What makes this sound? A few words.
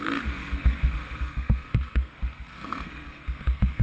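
motorcycle engine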